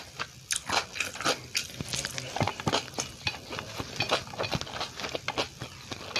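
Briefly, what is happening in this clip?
Close-miked chewing of a mouthful of rice and cooked greens eaten by hand: an irregular run of many short crunches and clicks.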